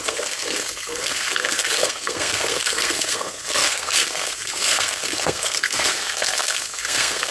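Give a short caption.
Dense, irregular rustling and crinkling with many small clicks, the sound of things being handled.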